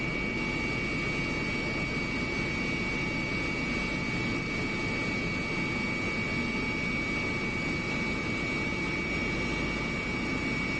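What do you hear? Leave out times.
Jet airliner in flight heard from inside the cabin: a steady, unbroken engine and airflow drone with a few faint steady whining tones above it.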